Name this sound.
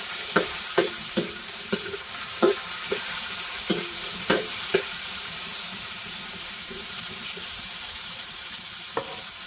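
frying food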